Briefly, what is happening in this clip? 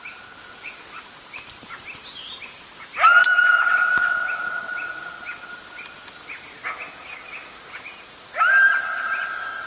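Coyote calling.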